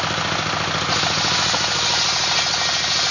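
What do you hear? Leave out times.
Homemade circular sawmill running: a single-cylinder stationary diesel engine clattering steadily while driving a circular saw blade that rips waru-wood planks. The high cutting noise swells and fades several times as boards are fed through the blade.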